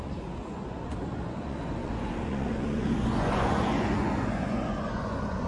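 Pickup truck driving past on a wet road: engine and tyre noise swell to a peak about three and a half seconds in, then fade away.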